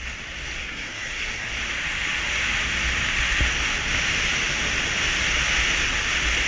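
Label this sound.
skis on snow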